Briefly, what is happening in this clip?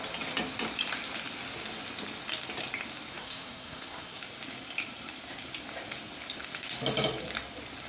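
Chicken pakoras in gram-flour batter deep-frying in hot oil in a metal wok: a steady crackling sizzle. Now and then a metal slotted spoon knocks and scrapes against the pan as the pakoras are lifted out.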